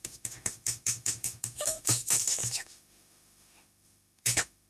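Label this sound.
slime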